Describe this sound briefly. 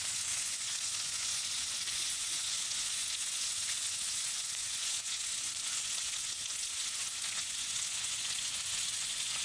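Pork belly and pork rib meat sizzling steadily as it fries.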